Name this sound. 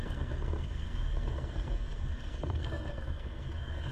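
truck engine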